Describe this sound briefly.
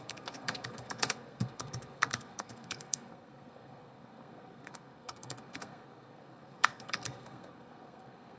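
Typing on a computer keyboard: quick runs of key clicks in several bursts, with short pauses between them, as a sentence is typed out.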